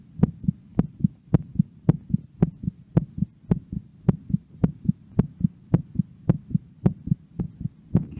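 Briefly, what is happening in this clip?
A woman's heart beating fast after a workout.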